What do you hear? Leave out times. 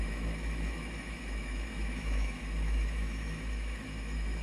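Seaplane's turboprop engines and propellers running steadily at taxi power as the floatplane moves across the water toward the dock, a steady high whine over a deep rumble.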